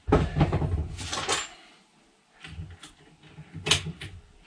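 Knocks, clunks and rustling of hands-on work at a pull-down attic ladder frame, a man kneeling and shifting on the plywood attic floor. A busy cluster in the first second and a half, a short pause, then scattered knocks with one sharp click near four seconds.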